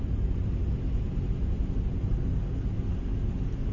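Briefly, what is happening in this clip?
Steady low rumbling drone of a large passenger ferry's engines carrying across the water as the ship passes.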